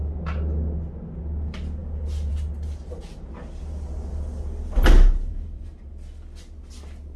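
A door shutting once with a loud knock about four and a half seconds in, over a low steady hum, with a few light clicks before it.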